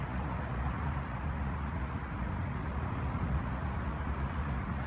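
Steady outdoor background noise: a fluttering low rumble under an even hiss, with no distinct events.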